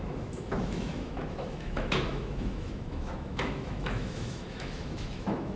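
Room sounds from people seated at a meeting table: a low steady hum with about five small knocks and rustles spread over a few seconds.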